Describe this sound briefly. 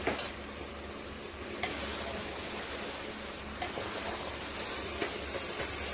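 Rice and onion-tomato masala sizzling in hot oil in an aluminium pressure cooker, with a steady frying hiss. A metal slotted spoon stirs through it.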